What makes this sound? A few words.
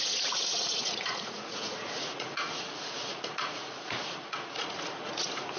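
water tap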